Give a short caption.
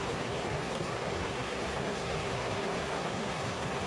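Steady rushing of heavy rain and floodwater, with cars splashing through deep water on a flooded street.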